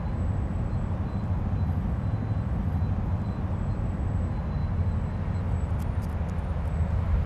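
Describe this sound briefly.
Steady low outdoor rumble, wavering slightly in loudness, with no distinct events.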